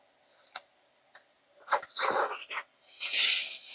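A person eating a wrap: faint mouth clicks while chewing, then two breathy bursts in the second half, a sharp one about two seconds in and a softer hiss near the end, like forceful breaths through the nose.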